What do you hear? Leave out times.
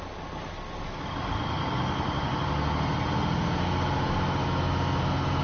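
MAN NG 313 articulated bus heard from on board: the diesel engine runs steadily at a low level.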